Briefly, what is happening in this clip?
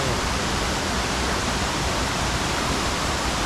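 Steady rush of a mountain stream cascading over rocks into a pool, an even hiss of water with no breaks.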